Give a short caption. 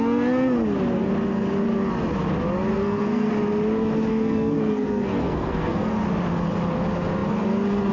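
Ski-Doo snowmobile engine running at speed, its pitch rising and falling as the throttle is opened and eased off.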